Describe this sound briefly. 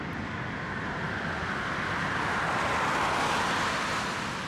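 Airbus A400M Atlas turboprops droning together with a JAS 39 Gripen jet fighter flying in formation past the listener.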